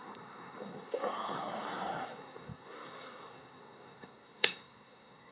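Rustle and scrape of the lamp being handled and set down, then one sharp click as the joule thief lamp is switched on, followed at once by a faint, steady high-pitched whine in two tones from the joule thief's oscillator circuit.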